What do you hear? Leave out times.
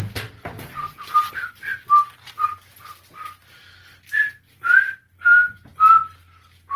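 A man whistling a tune, a run of short notes.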